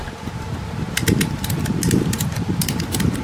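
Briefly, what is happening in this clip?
Handling noise as a boar carcass is strapped up to a tree trunk: rustling and knocks.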